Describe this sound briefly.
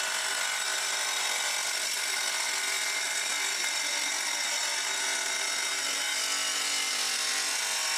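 Water-cooled electric tile saw's blade cutting through a ceramic tile.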